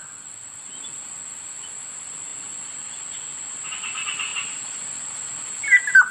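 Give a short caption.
Black-naped oriole calling.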